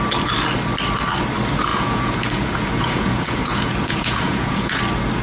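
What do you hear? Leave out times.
Crispy skin of a deep-fried pork hock (lechon kawali) crackling in sharp, irregular crunches as it is broken apart by hand and chewed.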